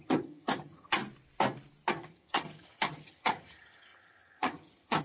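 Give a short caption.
Sharp knocks of a hand-held stone striking the steel frame of a tractor seed drill.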